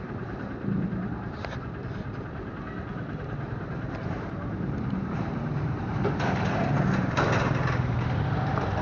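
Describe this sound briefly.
Small motorcycle's engine running as it rides along a street, its pitch shifting and slowly growing louder, with a few sharp clicks.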